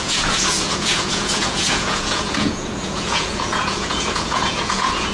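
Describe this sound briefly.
Kitchen handling sounds: scattered clicks and knocks over a steady low hum.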